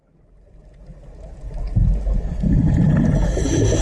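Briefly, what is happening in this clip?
Water noise recorded underwater: a low, rumbling wash with bubbling and gurgling.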